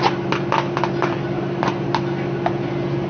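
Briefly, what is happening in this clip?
Chopped onions frying in a nonstick pan, stirred with a spatula.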